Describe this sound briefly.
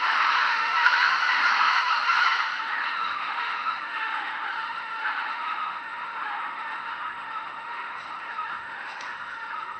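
A huge feeding flock of geese and other waterfowl honking continuously, many calls overlapping into one dense chorus.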